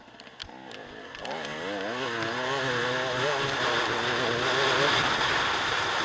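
Off-road dirt bike engine, quiet at first, then getting louder from about one and a half seconds in, its pitch wobbling quickly up and down as the throttle works while riding the trail.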